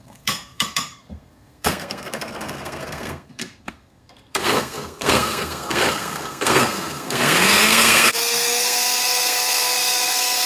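A few knocks and clatters as the lid is handled, then an Oster countertop blender motor starts about four seconds in, blending tomato salsa. Its whine rises as it speeds up, and about eight seconds in it settles into a steady, loud high-speed run.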